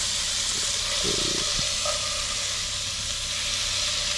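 Fish fillets sizzling steadily as they sear in hot coconut oil in a pot.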